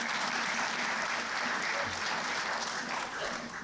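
Audience applauding, faint, starting suddenly and dying away near the end.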